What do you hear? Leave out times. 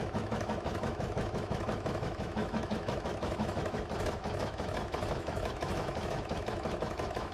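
Computerised embroidery machine stitching out a colour of an in-the-hoop design through fabric, felt and stabiliser.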